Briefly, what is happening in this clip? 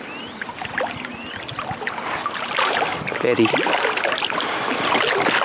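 Water splashing and sloshing as a hooked trout thrashes in shallow water close to the bank.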